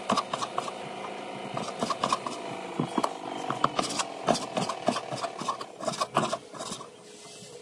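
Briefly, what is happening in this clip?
Kitchen knife slicing raw pork on a wooden cutting board: a run of irregular knocks and taps of the blade against the board, a few louder strikes among them, over a steady background hum.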